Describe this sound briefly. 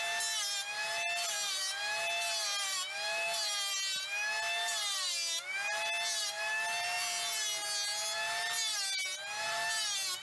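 Corded electric hand planer running and shaving a wooden board.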